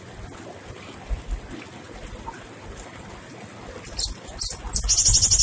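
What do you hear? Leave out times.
Caged glatik wingko songbird calling.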